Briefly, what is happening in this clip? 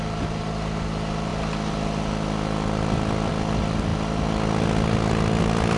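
Motorcycle boxer-twin engine running steadily at cruising speed on the open road, with wind rush over the microphone.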